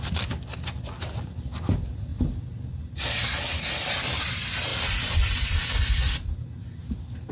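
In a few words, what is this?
spray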